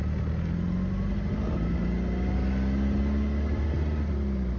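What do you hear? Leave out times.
A 1951 MG TD's four-cylinder engine running under way.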